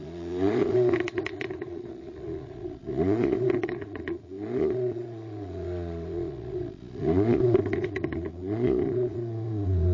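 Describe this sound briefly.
Resonator-deleted Audi S3 8V facelift's 2.0 TFSI turbo four-cylinder being revved repeatedly while stationary, in Dynamic mode.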